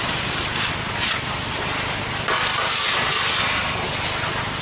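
Metal baking tray of ka'ak handled at a small oven, with light clatter and a brief scraping stretch around the middle, over a steady low hum.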